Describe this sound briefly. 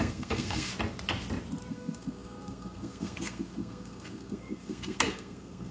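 Aloo paratha frying in ghee on an iron tawa: faint sizzling with scattered small crackles and clicks, over a steady low hum.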